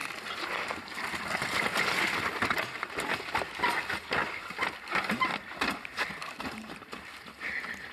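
Mountain bike rolling over a wet, rocky trail past the camera: tyres clattering and knocking on stones with rattling from the bike, loudest as it passes close in the middle.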